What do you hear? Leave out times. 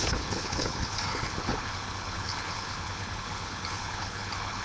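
A steady low electrical hum under quiet room noise.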